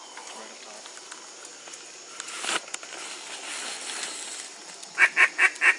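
Rapid run of loud duck quacks, about five a second, starting about five seconds in. Before them there is only a faint background hiss and one brief rustle about midway.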